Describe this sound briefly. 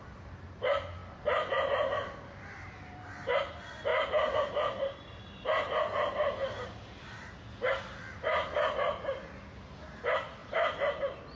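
A dog barking repeatedly, in single barks and quick runs of several, with short pauses between. It is barking in alarm at two snakes coiled together in front of it.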